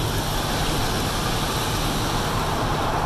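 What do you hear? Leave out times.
Automatic car wash heard from inside the car.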